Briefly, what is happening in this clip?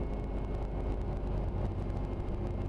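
Scania OmniCity single-deck bus's engine running, heard from inside the passenger saloon as a steady low hum.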